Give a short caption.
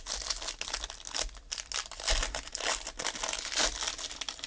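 Foil wrapper of a trading-card pack being torn open and crinkled in the hands.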